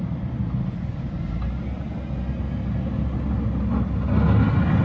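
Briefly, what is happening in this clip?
Caterpillar 950M wheel loader's diesel engine running as it plows snow, growing louder as it comes closer.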